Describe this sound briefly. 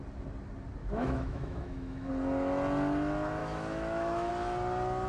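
Porsche 981 GT4's 3.8-litre flat-six, on catless headers with the exhaust valves open, pulling hard.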